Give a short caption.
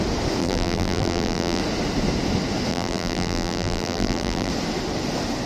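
Steady rushing noise of wind on the microphone, mixed with the low rumble of trains and city traffic.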